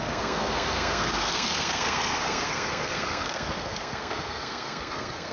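A motor vehicle driving past on a city street. Its engine and tyre noise swells, is loudest about one and a half seconds in, then fades into steady background traffic.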